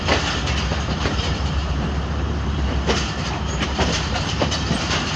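Passenger train coach rolling along the track, heard from the carriage window: a steady rumble with irregular sharp clacks as the wheels pass over rail joints.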